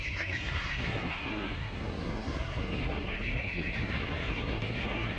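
A go-kart running at racing speed, heard from on board, with wind noise on the microphone. A high whine sits over the steady engine and tyre rumble; it drops away about a second in and comes back a second or so later.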